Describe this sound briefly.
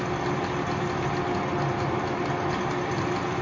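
Craftsman 12-inch metal lathe running free at steady speed, chuck spinning and not cutting: an even motor and drive hum with a constant tone.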